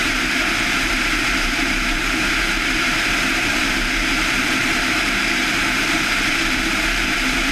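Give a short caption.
The 200 hp Lycoming IO-360-A1A four-cylinder engine and propeller of a Van's RV-7 running steadily in flight, a constant drone with no change in power.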